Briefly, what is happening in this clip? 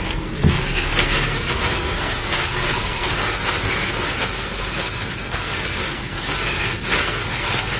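Disposable plastic food-prep gloves rustling and crinkling as hands press fillings onto laver and roll a gimbap.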